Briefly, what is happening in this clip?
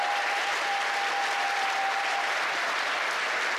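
A congregation applauding steadily.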